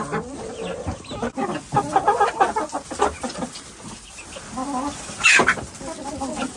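Hens clucking, a string of short calls, with one short, sharp, loud sound about five and a half seconds in.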